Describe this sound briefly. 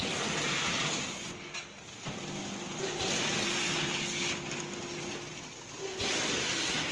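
A vertical form-fill-seal snack packing machine running through its bagging cycle.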